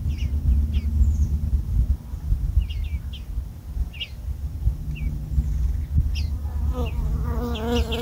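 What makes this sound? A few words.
insect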